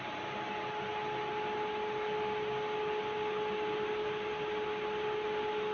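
Steady hum with two constant held tones over an even hiss, unchanging throughout: an electrical appliance or small fan running in a small room.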